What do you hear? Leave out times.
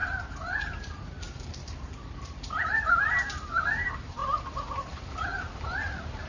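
Australian magpies carolling: bursts of quick, warbling, fluting notes that rise and fall, with short pauses between phrases and now and then a single higher slurred whistle.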